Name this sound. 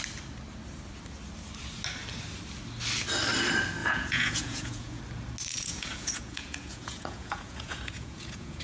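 hammer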